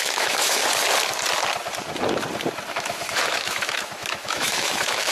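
Plastic sacks of pelleted fertilizer rustling and crinkling as gloved hands grab and shift them, in uneven crackly bursts.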